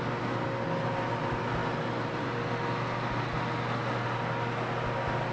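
Industrial flatwork ironer with heated rollers, 12 feet wide, running as a sheet is fed into it: a steady mechanical drone and hiss with a faint high steady hum on top.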